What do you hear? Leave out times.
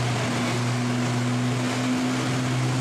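Antique Massey-Harris tractor engine pulling a weight sled under load.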